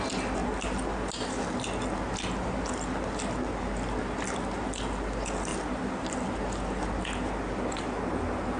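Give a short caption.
Close-miked eating of rice and curry by hand: chewing, with frequent short, sharp wet mouth clicks and smacks scattered throughout, over a steady low background hum.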